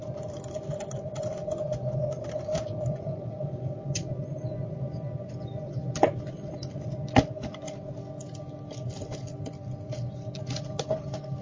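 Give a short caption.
Small irregular clicks and taps of plastic and metal parts as a camcorder's circuit boards and tape mechanism are handled and worked with a small screwdriver.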